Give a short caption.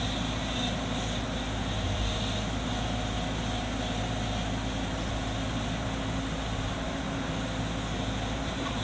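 JCB tracked excavator's diesel engine running steadily as its boom works.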